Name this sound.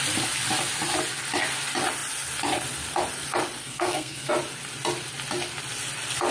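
frying food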